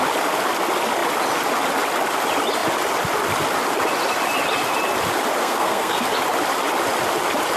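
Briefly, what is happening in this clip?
Creek water running steadily over a shallow rocky riffle: an even, unbroken rush. A few faint, short high chirps sound over it.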